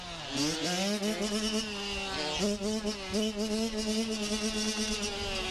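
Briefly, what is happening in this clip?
Kawasaki KX dirt bike engine revving, its pitch climbing and dropping again and again as the throttle is worked.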